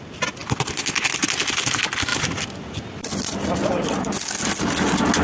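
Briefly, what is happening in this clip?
Crisp, flaky filo layers of a baked cheese burek crackling and crunching as a knife and fork cut through them, with cutlery clicking and scraping on the plate and pan.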